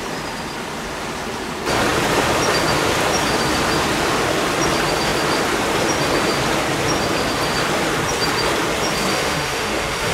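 Rushing water of a flooded, fast-flowing river, a steady hiss that gets louder about two seconds in. Faint, short, high chirps repeat through it.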